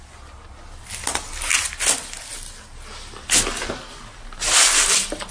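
A few short rustling crunches of footsteps on a leaf- and rubble-strewn concrete floor, the loudest about four and a half seconds in, in a small enclosed block-walled room.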